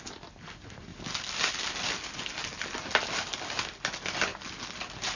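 Packaging crinkling and rustling as items are pulled from a box, light at first, then a busy run of crackles and sharp rustles from about a second in.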